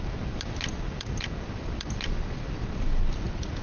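Sharp clicks of a computer mouse and keyboard, several coming in quick pairs, then fainter ticks near the end.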